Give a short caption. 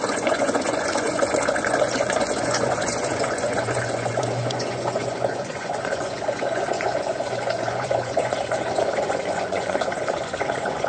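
Garden water feature: a steady stream of water falling from a spout into a bamboo piece and basin, splashing without a break.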